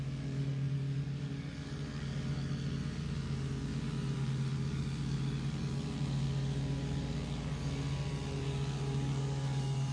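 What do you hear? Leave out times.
A stand-on lawn mower's engine runs steadily under a string trimmer's engine whine.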